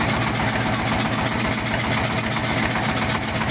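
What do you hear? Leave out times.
A small motor fishing boat's engine running steadily under way: a loud, even drone with a fast, regular throb.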